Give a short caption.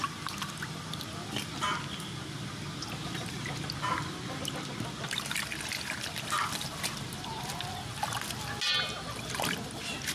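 Water splashing in a steel bowl as hands rinse a bunch of enoki mushrooms, with short splashes throughout.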